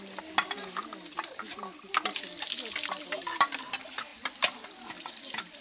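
Bowls clinking and knocking against one another and the stone basin as they are rinsed under a running tap, with water splashing and voices chattering in the background.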